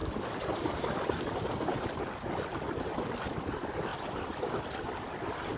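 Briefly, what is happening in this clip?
Dogs and a wading person splashing through shallow seawater, a steady churning of water, with wind noise on the microphone.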